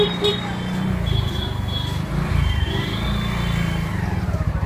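Motorcycle engine running in a narrow street, a steady low rumble, with a few short high-pitched beeps near the start.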